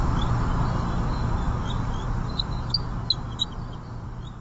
Cockroach chorus, Exxon Mobile building, Downtown Houston, Texas
Cockroaches singing like pretty birds, en masse! Recorded among them, perched in the middle of a jasmine garden - where they were hiding... Urban, insects, cars, traffic, night sounds.
Church Audio CA-14 omnis with binaural headset > Tascam DR100 MK-2
TX, USA, 29 July, ~01:00